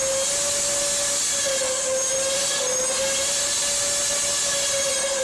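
Steam locomotive whistle blowing one long, loud note over a hiss of steam, its pitch wavering slightly.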